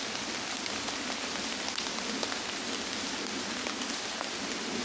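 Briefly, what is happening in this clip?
Rain falling on leaves and leaf litter in woodland: an even patter with scattered sharp ticks of single drops landing.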